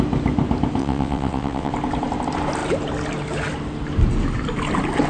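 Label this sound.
boat engine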